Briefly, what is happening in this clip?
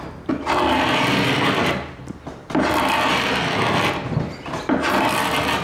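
Hand paint scraper scraping layers of yellow enamel and primer off a wooden dresser in repeated rasping strokes.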